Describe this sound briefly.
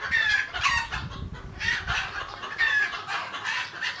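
A flock of red junglefowl clucking and chirping almost without pause, many birds calling over one another in short, high calls.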